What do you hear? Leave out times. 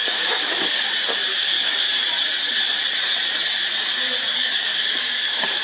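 Steady, high-pitched insect chorus, a continuous buzzing drone that does not change, with a few faint rustles of dry leaves underneath.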